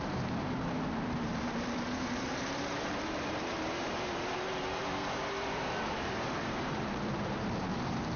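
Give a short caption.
Late model stock car's engine heard from inside the cockpit while lapping a short oval.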